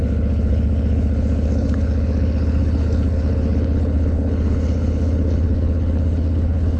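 Harley-Davidson Heritage motorcycle's V-twin engine running steadily at cruising speed.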